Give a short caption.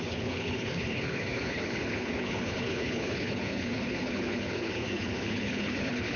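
Old PKP class EN57 electric multiple unit pulling into a station platform: wheels rumbling on the rails with a motor hum.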